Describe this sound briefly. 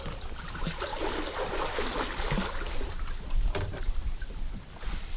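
Water splashing and sloshing around a person moving and swimming in a river, with wind rumbling on the microphone.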